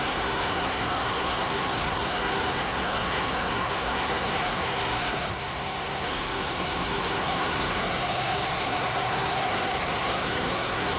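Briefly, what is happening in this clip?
Skoda Felicia 1.6 MPI (AEE) four-cylinder petrol engine idling steadily, with a steady high tone running through the engine noise. These are the first audible symptoms of an engine failure later diagnosed as worn piston rings and valve stem seals, a damaged first cylinder and a cylinder head needing overhaul.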